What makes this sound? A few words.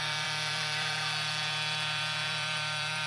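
goal horn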